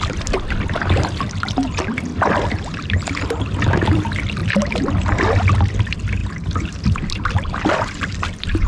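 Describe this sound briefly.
Kayak paddle strokes in pond water: water splashing and dripping off the paddle blades in small irregular splashes, over a low steady rumble.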